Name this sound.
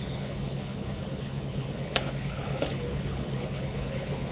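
remote control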